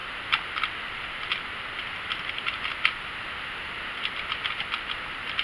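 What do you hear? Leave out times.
Speed cube being turned one-handed: an irregular run of light, quick plastic clicks as the layers turn.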